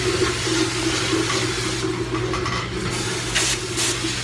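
Dental suction drawing air and fluid through a lighted isolation mouthpiece in the patient's mouth: a steady watery hiss over a steady humming tone, the tone stopping near the end.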